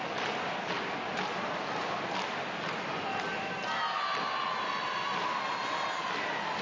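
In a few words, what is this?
crowd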